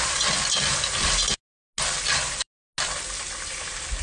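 Wooden spoon stirring dry corn kernels toasting in a metal pot, a scraping, rattling sound over a sizzle, with the kernels not yet popping. The audio cuts out twice briefly.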